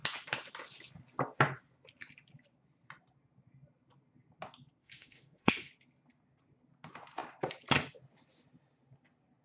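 Hands opening a cardboard hockey card box: rustling and crackling of packaging in short spells, with one sharp crack about six seconds in.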